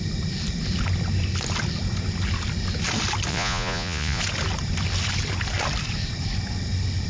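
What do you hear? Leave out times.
A steady low drone like a distant boat engine runs under a constant chirring of insects.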